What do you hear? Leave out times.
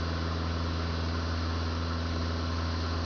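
Van's RV-6A light aircraft's piston engine and propeller droning steadily, heard inside the cockpit.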